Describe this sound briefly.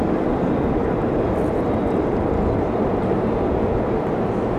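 Steady outdoor waterfront ambience.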